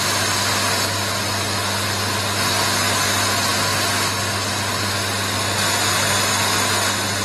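Analog white noise from a 12 V zener diode noise circuit played through a speaker: a steady hiss with a low hum under it, the level stepping slightly up and down every second or two.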